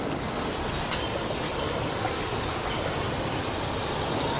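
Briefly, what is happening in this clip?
Steady outdoor background noise in a grassy meadow.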